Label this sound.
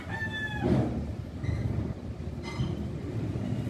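rooster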